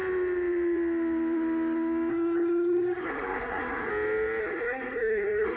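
Formula 1 car engine heard from on board, running at moderate, fairly steady revs. The driver eases off about two and a half seconds in, then the revs climb again, with a short dip and pick-up near the end.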